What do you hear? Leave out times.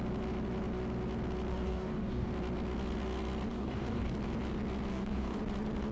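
O.S. 46AX two-stroke nitro glow engine of an RC trainer plane, heard close up from the plane's onboard FPV camera.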